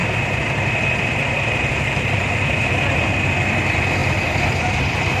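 Mobile crane's diesel engine running steadily while it holds and hoists a truck-mounted drilling rig, with a low rumble and a thin, steady high whine over it.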